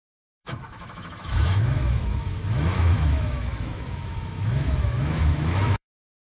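Car engine revving, its pitch rising and falling several times. It starts quietly, grows louder after about a second, then cuts off suddenly.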